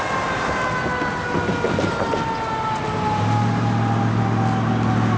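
Approaching freight locomotive's air horn sounding one long sustained blast, a chord of steady tones that slowly falls in pitch. A low steady rumble joins about halfway through.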